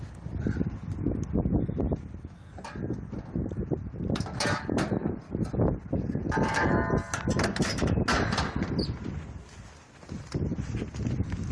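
Irregular clanking, knocking and rattling of sheet metal as a condenser unit's top fan grille, with the fan motor and blade hanging from it, is worked loose and lifted off, with a brief metallic ring partway through.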